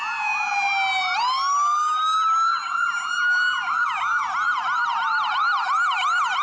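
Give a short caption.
Several police and ambulance sirens sounding at once, overlapping: slow rising-and-falling wail tones and fast warbling yelp tones.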